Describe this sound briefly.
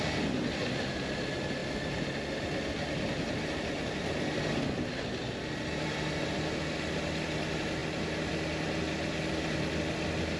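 Kawasaki H2 SX's supercharged engine running at a steady road speed, mixed with wind rush.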